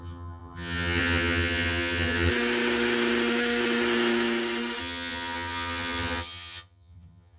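A power drill runs steadily for about six seconds, boring holes into a rough rendered wall, then stops abruptly. A low hum comes before it, and there is a single click near the end.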